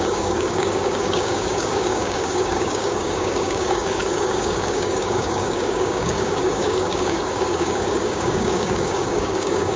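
Hot oil sizzling steadily as batter-coated chicken pakoda pieces deep-fry in a pan.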